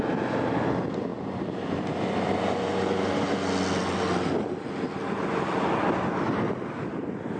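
Mercedes-Benz Unimog truck driving past, its engine note growing louder as it nears, loudest about three to four seconds in, then easing as it moves away.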